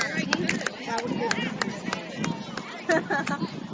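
Indistinct overlapping voices of spectators and players calling out at a youth soccer match, with a few sharp ticks.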